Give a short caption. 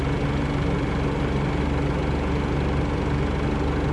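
Diesel engine idling steadily, its speed not changing.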